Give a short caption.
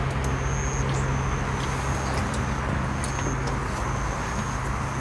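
Steady low mechanical hum and rumble of a night-time outdoor background.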